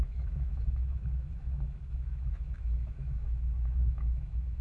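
Wind rumbling on the microphone and water running along the hull of an RS Feva sailing dinghy under way, with a few faint light taps.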